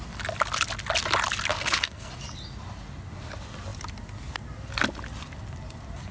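Blocks of red dirt being dipped and squeezed by hand in a basin of thick muddy water: loud sloshing and splashing for about two seconds, then quieter wet squelching with one sharp wet slap about four and a half seconds in.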